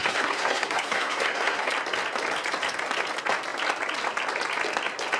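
Audience applauding, many hands clapping together.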